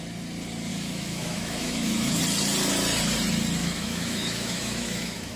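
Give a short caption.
A motor vehicle passes by.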